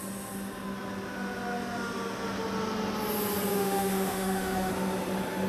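A train running past, growing louder, with a steady hum and several whining tones that slowly fall in pitch. A high hiss sets in about two and a half seconds in.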